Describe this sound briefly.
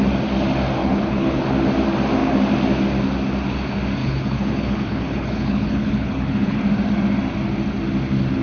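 De Havilland Canada Dash 8-400 turboprop engines and propellers.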